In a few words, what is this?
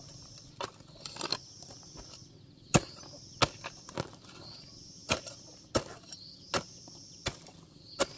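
hoe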